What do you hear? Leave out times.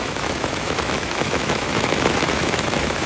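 Heavy rain falling on leafy trees and shrubs, a steady, even hiss of drops striking the leaves that neither builds nor breaks.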